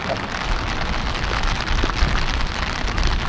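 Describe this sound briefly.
Steady rain falling: an even hiss of many fine drop ticks. Low rumbling bumps come and go underneath.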